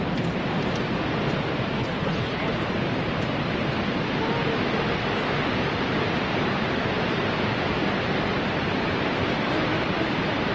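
Steady rush of falling water from a waterfall, an even, unbroken noise that does not change.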